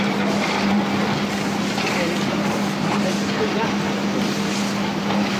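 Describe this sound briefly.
Electric drive motor of a stainless-steel retractable folding gate running with a steady hum as the gate folds up.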